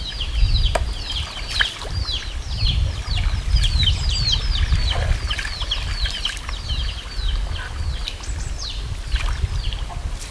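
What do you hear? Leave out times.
Water sloshing and trickling as someone wades and hand-gathers mussels and snails into a metal basin, with scattered clicks and splashes.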